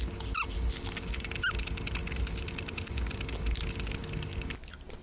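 A crisp sheet of roasted seaweed crackling and rustling in the hands as a hand roll is folded and wrapped around rice and fillings: fine, irregular crackles.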